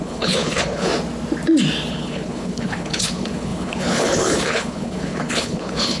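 Close-miked eating: wet mouth clicks, chewing and sucking on a piece of seafood-boil food, and finger licking. About two seconds in comes a short falling 'mm' hum, the loudest sound.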